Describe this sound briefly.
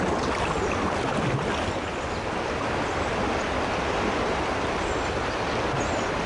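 Steady rush of flowing river water.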